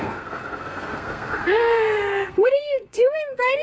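A steady hiss for about the first two seconds, then a toddler's high-pitched wordless vocalizing, several rising-and-falling cries in a row.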